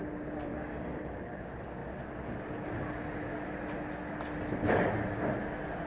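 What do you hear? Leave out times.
B&M floorless roller coaster train rolling slowly through its station, a steady mechanical rumble with a faint constant hum.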